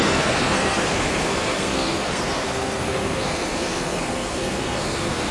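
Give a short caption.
Outdoor trail ambience: a steady hiss of background noise.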